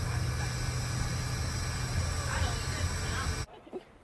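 School bus engine and road noise heard from inside the cabin: a steady, loud low rumble with hiss, and faint voices under it. It cuts off suddenly near the end.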